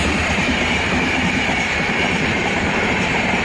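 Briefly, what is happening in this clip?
Indian Railways express train with LHB coaches passing at speed: a low rumble as the locomotive approaches.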